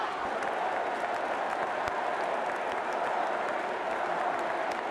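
Large arena crowd chanting and shouting over one another, with scattered clapping.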